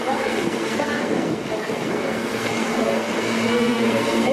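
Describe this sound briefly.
A freight train's long rake of box wagons rolls past at speed, the wheels rumbling and clattering on the rails.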